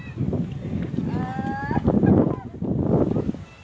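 Shouting voices on a football pitch, with one drawn-out high call about one and a half seconds in.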